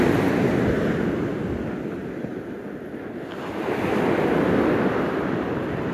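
Surf breaking and washing up the beach, loud at first and dying away, then surging again a little after the middle.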